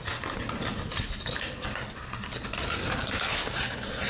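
A small cardboard box being worked open by hand and a plastic tray of spare ear hooks and tips slid out: a scattered run of light clicks, taps and rustles.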